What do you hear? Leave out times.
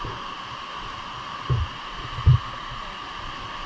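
Footsteps on a rocky dirt trail, heard as irregular low thuds through a handheld camera's microphone, over the steady rush of a nearby stream.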